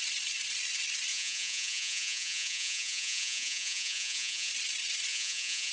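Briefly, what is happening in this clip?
Clone Lego Power Functions buggy motor running free at 9 V with no load: a steady, high, hissing whirr.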